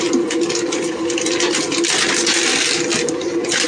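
Light clicks and rustling of a plastic bag as cut pork pieces are handled on a wooden cutting board, louder about two seconds in and near the end, over a steady hum.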